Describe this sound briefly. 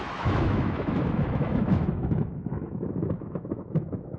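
Thunderclap: a sudden crackling crack.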